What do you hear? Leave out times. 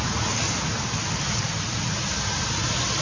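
Steady outdoor background noise: a low rumble with an even hiss above it, with no distinct calls or events.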